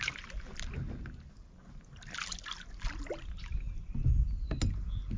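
Kayak paddle strokes in shallow, weedy water: water splashing and dripping off the paddle blades in short bursts, then low knocks and thumps from about two thirds of the way in.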